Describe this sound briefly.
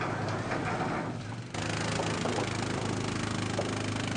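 Utility ATV engine running steadily at low revs under load as the quad climbs a steep ramp.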